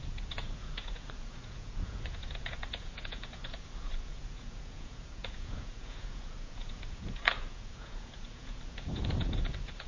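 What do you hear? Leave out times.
Computer keyboard being typed on: short key clicks in scattered runs with pauses between them, over a faint steady hum.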